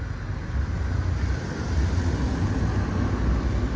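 A car driving past on the road, a steady engine-and-tyre rumble that grows louder as it approaches.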